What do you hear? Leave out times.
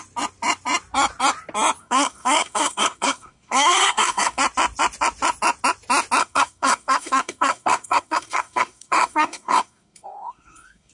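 An ayam kampung (Indonesian village chicken) hen cackling in the nest around laying an egg.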